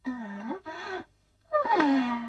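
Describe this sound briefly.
A woman moaning in three drawn-out cries, the last and loudest sliding down in pitch.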